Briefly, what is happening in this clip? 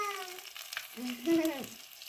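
A cat meowing.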